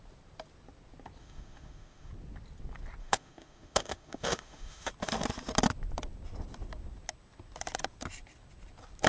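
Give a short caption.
Handling noise from a handheld camera and movement through dry grass and volcanic rock: irregular clicks, crackles and scrapes.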